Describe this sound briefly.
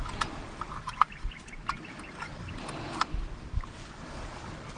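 A quick run of knocks and clinks as a cooking pot is set over the fire.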